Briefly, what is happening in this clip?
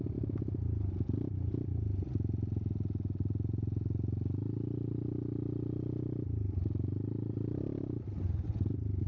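Dirt bike engine running under way over rough ground, the revs rising and falling as the throttle opens and closes, with brief drops in between. Rattles and knocks from the bike jolting over rocks and ruts come through on top.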